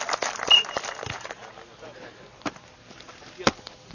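A few sharp, irregularly spaced slaps of hands striking a volleyball, the strongest just under a second in and near the end, over faint players' voices.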